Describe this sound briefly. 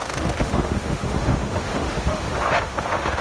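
Helicopter hovering overhead with a steady low hum from its engine and rotor.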